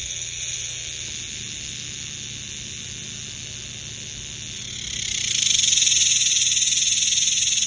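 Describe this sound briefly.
Cicada buzzing.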